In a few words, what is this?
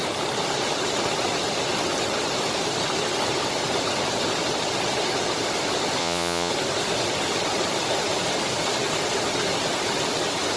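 floodwater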